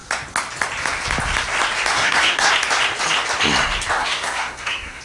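Audience applauding: a few scattered claps swell into steady applause that dies away about four and a half seconds in.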